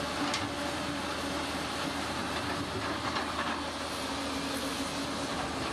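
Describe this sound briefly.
CAT 320C hydraulic excavator's diesel engine running steadily under load as the machine digs, with a drifting hum from the engine and hydraulics and a few brief knocks.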